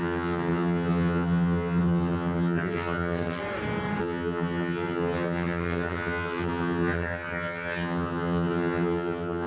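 Calves bawling in a branding pen, several at once, their long calls overlapping with hardly a break.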